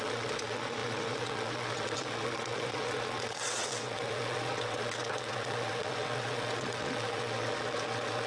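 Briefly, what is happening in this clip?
Chocolate enrobing machine running: its motor, pump and conveyor give a steady mechanical hum.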